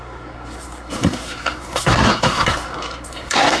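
Handling noises from carded die-cast toy cars in plastic blister packs being moved about: a few short knocks and rustles, the loudest about two seconds in and another just before the end.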